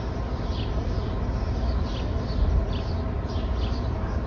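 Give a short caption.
Birds chirping.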